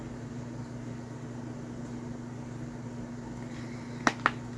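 Steady low electrical hum of a microwave oven running. About four seconds in come two quick plastic clicks, then a third near the end, as the flip-top spout lid of a plastic oil dispenser is snapped shut.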